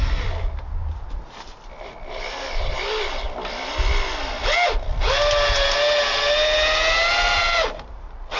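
Cordless drill running: a brief spin about four seconds in, then a steady whine for about two and a half seconds as it drives a screw into wooden framing. A couple of sharp knocks follow.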